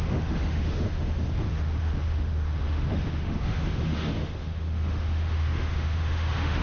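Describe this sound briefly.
Wind buffeting the microphone and water rushing past the hull of a sailboat under way, over a steady low drone.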